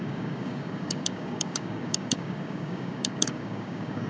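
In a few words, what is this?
computer mouse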